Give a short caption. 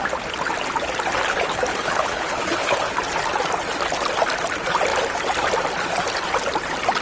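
Water ambience.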